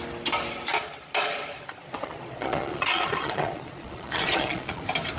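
Metal steering-head parts of a motorcycle frame clinking and knocking as the bearing cups and front fork stem are fitted into the head tube: a string of irregular sharp metal clicks, some ringing briefly.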